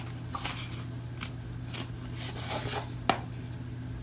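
Hands handling a book-cover purse of hardback boards and fabric: light rustles and taps as it is turned over, with one sharper click a little after three seconds, over a steady low hum.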